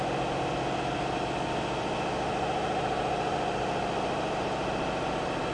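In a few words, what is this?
machinery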